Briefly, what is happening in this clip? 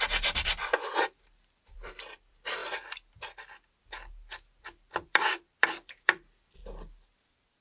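Kitchen knife scraping along a wooden cutting board as it slits open and scrapes out a spoon worm.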